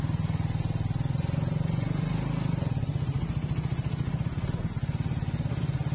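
Suzuki Raider 150 Fi motorcycle's single-cylinder four-stroke engine running steadily while it is ridden along a rough dirt track.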